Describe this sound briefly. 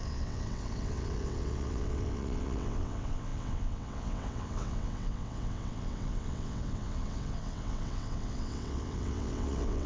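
Wind rush and motorcycle engine noise while riding.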